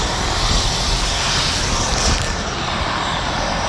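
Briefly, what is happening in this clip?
Helicopter running with its rotor turning, a steady engine-and-rotor noise with a fluttering low rumble.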